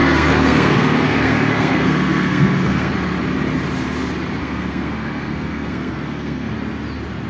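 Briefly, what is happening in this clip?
A motor vehicle passing.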